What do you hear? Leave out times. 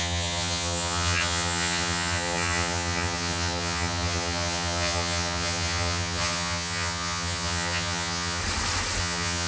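Steady wind on the microphone: a low rumble under a constant rushing hiss, with a few faint ticks.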